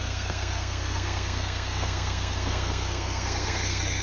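A parked compact 4x4's engine idling, a steady low rumble over an even background hiss.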